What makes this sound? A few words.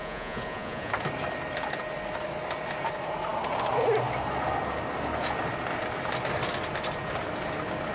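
vehicle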